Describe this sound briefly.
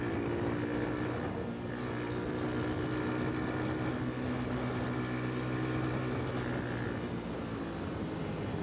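Small Barton quad's engine running under way, its pitch repeatedly climbing and falling as the throttle is opened and eased off.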